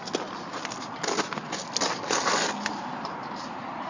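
Close handling noise from a hand gripping the phone and a sheet of paper: rustling and crackling with scattered clicks, and louder rustling bursts about a second in and again just after two seconds.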